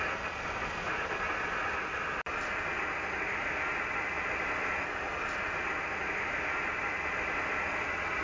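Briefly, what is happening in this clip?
Steady static hiss from an Airbus A340's HF radio receiver. It is interference from the static discharge of St. Elmo's fire as the aircraft flies through strong electric fields.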